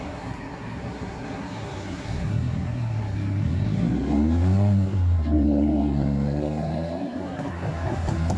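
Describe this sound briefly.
Cars pulling away one after another, their engines revving up and dropping in pitch through gear changes as each passes.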